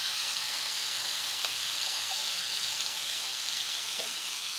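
Steady hissing sizzle of chopped vegetables (cauliflower stalks, potato, radish) frying in oil in a non-stick wok while they are stirred with a wooden spatula.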